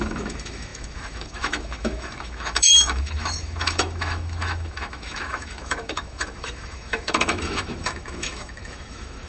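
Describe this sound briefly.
Hand-tool work on a gas water heater's control valve fittings: scattered small clicks and taps of a wrench on metal.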